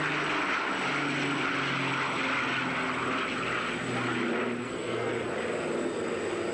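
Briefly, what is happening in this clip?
Avro Shackleton's four Rolls-Royce Griffon piston engines with contra-rotating propellers droning as it flies low overhead.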